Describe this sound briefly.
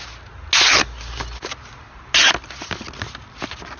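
Zero Tolerance 0460 folding knife slicing through paper.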